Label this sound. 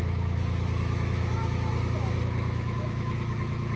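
car engine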